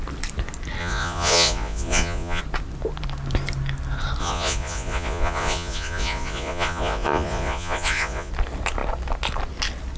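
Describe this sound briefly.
Close-miked eating: a person biting and chewing curried mutton off the bone, with many irregular short, sharp mouth clicks and crunches.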